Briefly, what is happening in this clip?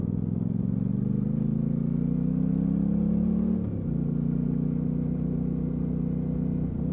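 Aprilia Tuono 660's parallel-twin engine heard from the rider's seat.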